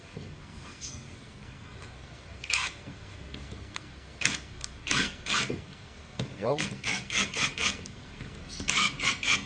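Cordless impact wrench run in short trigger bursts, several a second, tightening the bolts of a ball joint into a Toyota Hiace upper control arm. The bursts start about halfway through, after a few single clicks.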